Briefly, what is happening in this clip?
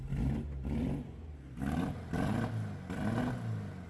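The air-cooled flat-four engine of a VW T2 Bay camper is revved up and down several times.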